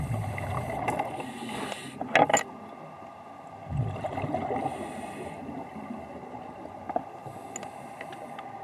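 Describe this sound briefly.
Scuba regulator breathing heard underwater.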